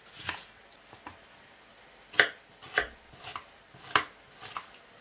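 Kitchen knife cutting a peeled onion on a plastic cutting board: about seven irregular knocks of the blade striking the board, the loudest about halfway through.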